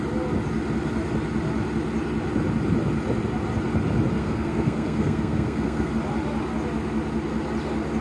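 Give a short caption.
Diesel-electric locomotive engine (Pakistan Railways ZCU-30) running steadily at low power: a constant, even drone with no horn.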